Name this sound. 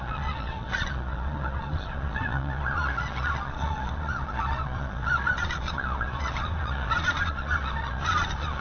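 geese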